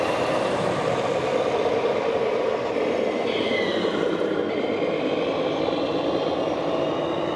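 Radio-controlled scale Volvo truck with a simulated diesel engine sound from its on-board sound module, running steadily amid exhibition-hall noise. Near the end it changes abruptly to a steadier, lower engine hum.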